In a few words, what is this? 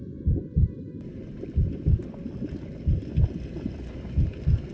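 heartbeat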